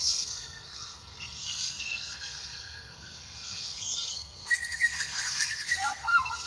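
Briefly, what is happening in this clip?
Butcherbirds calling with fluty, gliding notes among many other birds chirping in a dawn chorus.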